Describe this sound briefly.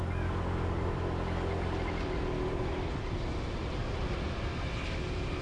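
Motorbike engine running while riding along a road, with a steady rush of wind and road noise.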